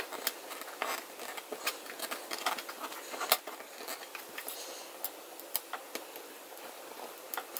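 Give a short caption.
100-mesh stainless steel wire mesh being rolled tightly by hand around a thin rod on a hard tabletop.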